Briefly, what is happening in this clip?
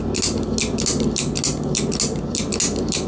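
Kizer Sheepdog Mini button-lock folding knife being flicked open and dropped shut over and over.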